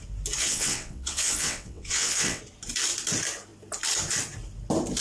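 Kitchen knife slicing through a bundle of raw celery sticks onto a wooden chopping board: a crisp crunch with each cut, repeated unevenly about two to three times a second.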